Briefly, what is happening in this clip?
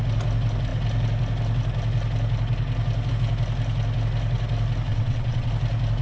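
Alfa Romeo Giulia's Nord twin-cam four-cylinder engine running.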